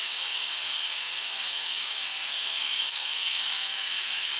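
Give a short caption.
Corded electric hair clippers running steadily as they cut short hair over a comb at the sides and back of the head.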